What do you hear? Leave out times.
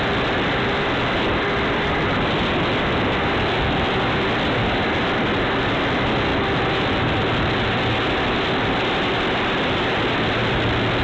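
Radio-controlled Tiger Moth model biplane in flight, heard from its own onboard camera: a loud, steady rush of airflow and motor-and-propeller noise, with a faint steady hum beneath it.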